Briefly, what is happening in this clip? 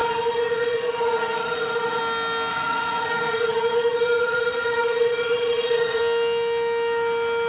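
Table-mounted router running at a constant speed with a steady whine, as the edge of a wooden toy car body is fed around the spinning bit.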